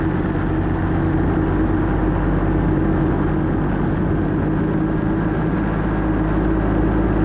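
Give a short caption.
Paramotor engine and propeller running steadily.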